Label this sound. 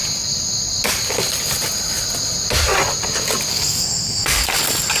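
insects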